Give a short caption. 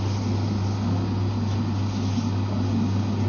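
Steady low electrical hum with a steady higher overtone, over faint background hiss.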